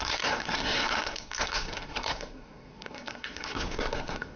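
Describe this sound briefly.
Kitchen handling sounds.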